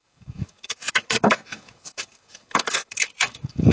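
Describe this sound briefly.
Irregular light metallic clinks and crinkles of thin galvanised sheet metal being bent and worked with pliers, shaping a replacement brake dust shield, with a few duller knocks of the sheet against the steel table.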